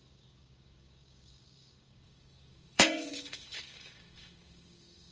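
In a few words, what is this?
rifle shot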